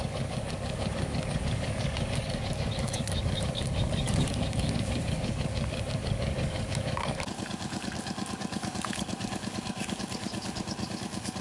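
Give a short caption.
A small engine running steadily with a fast, even pulse.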